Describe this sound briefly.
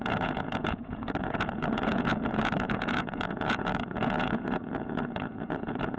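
Loud, steady rushing of wind on the microphone and rattling of a bike-mounted camera as a mountain bike rolls over a dirt forest trail, with frequent small knocks from bumps in the track.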